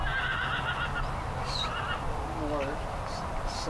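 A horse whinnies once, a high wavering call of about a second just after the start, over a steady low rumble and faint distant voices.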